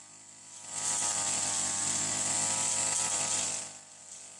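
Brush cutter engine revving up about a second in and running at high speed for about three seconds as it cuts grass, then dropping back.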